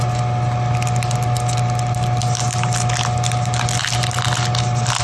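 Crinkling and crackling of plastic and paper as hands handle a pair of self-adhesive envelope pockets, in irregular crackles with a louder cluster about halfway through and another about four seconds in. A steady low hum runs underneath.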